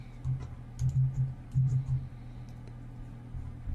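Computer keyboard being typed on: scattered keystrokes and clicks, busiest in the first couple of seconds, then sparser.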